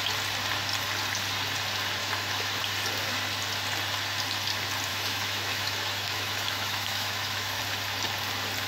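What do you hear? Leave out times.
Raw banana slices deep-frying in hot oil in a kadai: a steady sizzle dotted with small crackles and pops, over a low steady hum.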